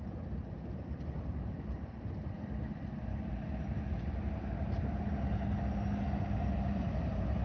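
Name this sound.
freight train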